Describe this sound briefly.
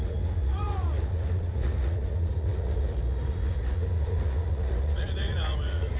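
A steady low rumble runs throughout.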